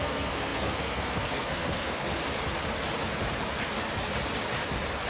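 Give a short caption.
Turbulent floodwater of a swollen hill river rushing and churning through a breached embankment, a steady, even rushing noise.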